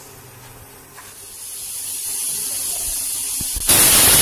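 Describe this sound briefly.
Pressure cooker whistling.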